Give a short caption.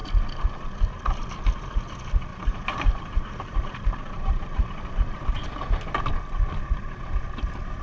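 Small wooden fishing boat's engine running steadily, with a few short knocks from tackle being handled on board.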